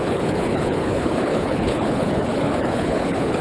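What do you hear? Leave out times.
Steady rush of wind and water with engine noise from a high-performance powerboat running at speed, wind buffeting the deck-mounted microphone.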